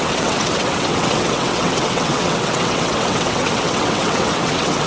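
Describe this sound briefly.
Heavy rain falling steadily, an even hiss of drops on surfaces.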